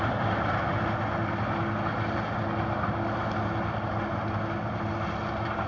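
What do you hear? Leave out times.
Claas Lexion combine harvester running as it harvests maize.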